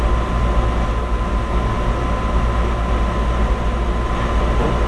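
Steady low rumble of background room or equipment noise with a faint constant high hum; no distinct event.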